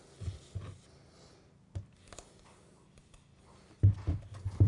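Handling sounds of a spray-foam gun being worked in a hole in drywall: a few soft clicks, then about four seconds in a sudden cluster of low knocks and thumps, the loudest sounds here.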